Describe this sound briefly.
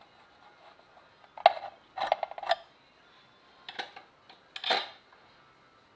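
Metal clinks and light knocks as the clutch cover plate is worked off a BMW R90S airhead engine's clutch by hand.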